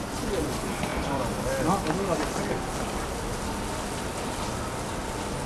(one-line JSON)
{"title": "Osaka, Kita district - construction site area", "date": "2013-03-30 16:13:00", "description": "although the site was active the area was rather quiet. not too much noise at all. it's an area with many small restaurants, people come here after work to relax in bars. seems nobody is bothered by the working machines.", "latitude": "34.70", "longitude": "135.50", "altitude": "19", "timezone": "Asia/Tokyo"}